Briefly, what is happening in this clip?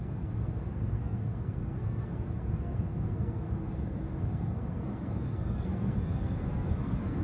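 Steady low rumble of city traffic.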